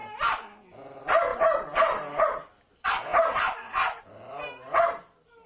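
Two whippets, an adult and a puppy, barking at each other in play. The barks come in three quick runs and stop about five and a half seconds in.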